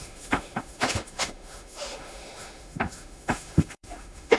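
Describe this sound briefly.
Hands rubbing and patting seasoning into raw chicken on a wooden cutting board: soft, irregular wet slaps and rubbing.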